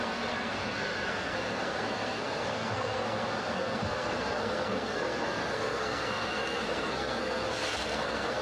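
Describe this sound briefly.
Steady whir of the International Space Station's cabin ventilation fans and equipment.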